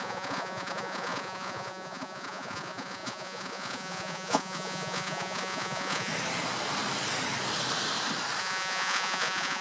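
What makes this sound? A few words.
traffic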